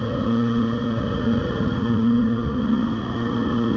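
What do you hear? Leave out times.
A 1994 Tiger Shark 640 jet ski's two-stroke twin engine running hard at speed with a steady pitch. Several times the pitch briefly sags and climbs back.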